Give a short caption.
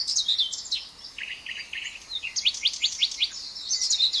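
Several songbirds chirping and singing, short high calls and phrases overlapping.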